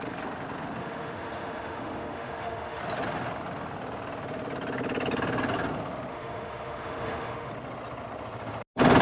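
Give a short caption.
GasGas ES700's single-cylinder four-stroke engine running as the bike is ridden, the revs swelling and easing repeatedly.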